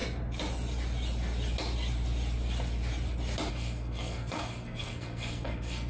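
Hands working the mesh clips and tension hooks on a Snoo bassinet's frame: rubbing and scraping with about six sharp clicks at irregular gaps. A steady low hum runs underneath.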